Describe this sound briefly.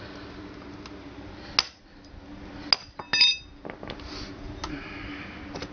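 Small sledgehammer striking a splitting wedge driven into a dry Osage orange limb.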